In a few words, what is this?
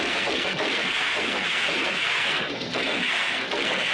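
gunfire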